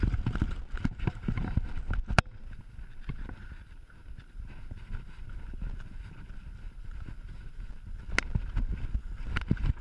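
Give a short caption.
Mountain bike riding fast down a dirt downhill trail: a steady rumble of the tyres over dirt and rocks, with a constant clatter of knocks and rattles from the bike over bumps.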